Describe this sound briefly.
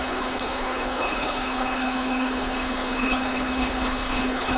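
A motor drones steadily with a constant low hum. Over it come several runs of quick, scratchy strokes from a brush scrubbing a car wheel.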